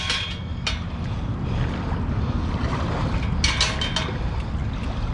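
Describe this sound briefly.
Splashing through knee-deep flood water, with wind on the microphone.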